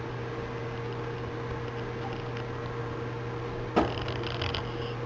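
Infrared electric fireplace running after being switched on, its blower giving a steady low hum. One sharp click about three and a half seconds in.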